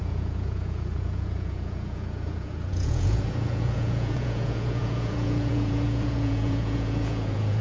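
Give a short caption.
Tractor diesel engine running steadily while hauling a trailer loaded with earth, its engine note shifting a few times.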